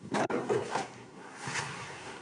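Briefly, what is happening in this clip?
Plastic back cover of an LG 65UN6950ZUA TV being pried and flexed by hand, with a string of sharp snaps and knocks as its edge clips pop loose from the frame.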